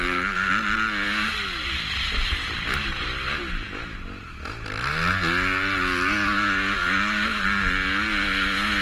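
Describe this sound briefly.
Motocross bike engine heard from the bike, on and off the throttle around a dirt track.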